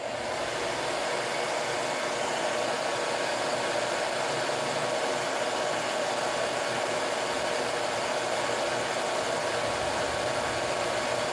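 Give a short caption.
Handheld hair dryer switching on and running steadily, blowing over a freshly painted MDF plaque to dry the paint.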